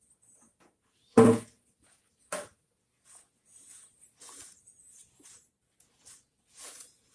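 Coarse soil being rubbed and pushed through a wire-mesh sifting screen by gloved hands, heard as a run of short scratchy rasps from about three seconds in. A single loud, short animal call, like a bark, sounds about a second in.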